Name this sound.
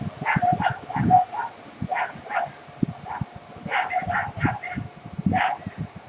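animal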